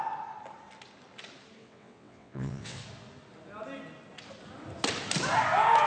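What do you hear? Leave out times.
Kendo fencers' bamboo shinai striking armour and each other in sharp cracks, each strike met with loud kiai shouts.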